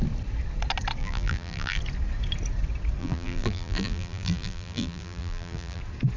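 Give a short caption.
Underwater water noise.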